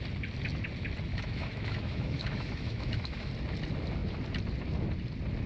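Wind buffeting the microphone of a moving bicycle: a steady low rumble, with light, irregular clicks over it.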